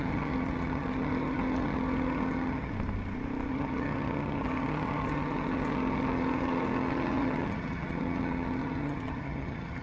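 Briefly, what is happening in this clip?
Suzuki DR-Z400E's single-cylinder four-stroke engine running on a dirt ride.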